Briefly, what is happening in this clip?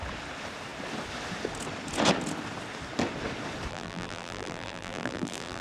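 Wind buffeting the microphone over choppy water, with water splashing and lapping around windsurf boards.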